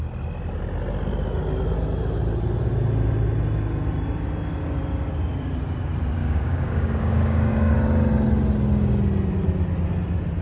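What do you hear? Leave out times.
Antique Brockway heavy trucks driving past one after another, their engines running low and heavy, with the engine pitch rising and falling as they pass.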